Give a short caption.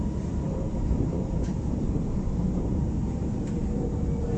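Cabin noise of an Alstom R151 metro train running along the track: a steady low rolling rumble with a faint, even whine.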